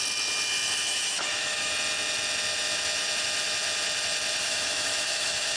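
Firgelli electric linear actuator's small DC motor and gear drive running steadily, a whirring whine as the rod travels, here retracting. A brief click comes about a second in, after which it runs slightly quieter.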